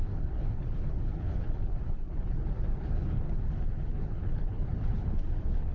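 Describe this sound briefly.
Steady low rumble of engine and tyre noise heard inside a motorhome's cab while it cruises at motorway speed.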